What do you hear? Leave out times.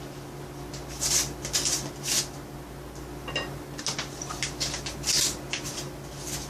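A small plastic packet being opened and its wrapping handled.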